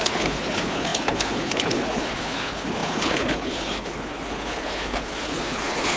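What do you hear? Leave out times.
Water rushing and splashing along the hull of a sailing barge under way.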